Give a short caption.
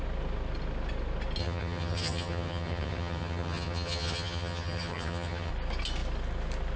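Kubota L4701 compact tractor's diesel engine running steadily.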